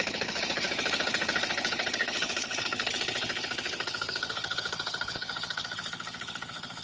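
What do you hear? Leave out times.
Single-cylinder diesel engine of a two-wheel hand tractor with cage wheels, running with a rapid, even knocking beat. It fades steadily as the tractor is driven away.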